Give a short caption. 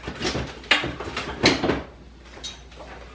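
Kitchen doors opening and closing while groceries are handled and put away.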